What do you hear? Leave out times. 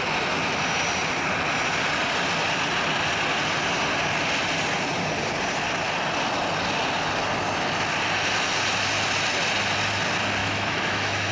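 Airbus A319-111's twin CFM56 turbofan jet engines running at taxi power as the airliner taxis and turns close by: a steady jet whine over a low rumble.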